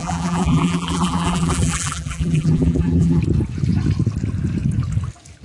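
Water pouring from a pipe into a full concrete trough, a low splashing gurgle that stops about five seconds in.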